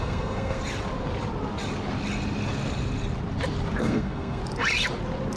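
Steady wind and water noise on an open-water microphone, under a faint motor drone whose pitch sags and rises. A sharp knock about three and a half seconds in and a short scraping rustle about a second later.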